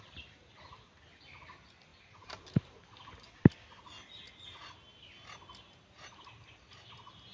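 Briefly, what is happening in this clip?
Birds chirping in the background in quick runs of short falling notes.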